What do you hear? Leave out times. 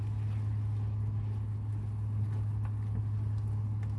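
White plastic spatula stirring and tossing stir-fried egg, mushrooms and cucumber in a nonstick wok, with scattered light scrapes and taps against the pan, over a steady low hum.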